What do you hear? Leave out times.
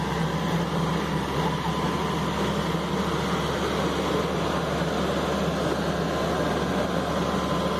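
Mitsubishi L200 Triton pickup's engine running steadily under load while it tows a car up a muddy hill.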